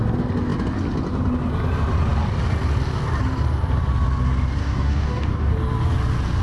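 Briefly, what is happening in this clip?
A procession of motorcycles riding past one after another on a wet road, engines running steadily as bike after bike approaches and passes.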